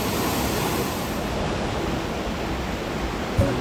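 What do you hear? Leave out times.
Rushing water from a stream cascade or waterfall, a steady, even hiss.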